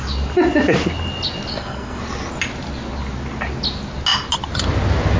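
Light clinks of a porcelain gaiwan lid against its teacup, with a few short bird chirps.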